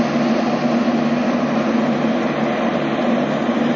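Kanchenjunga Express pulling out: a steady diesel engine drone with a lower hum that throbs about twice a second.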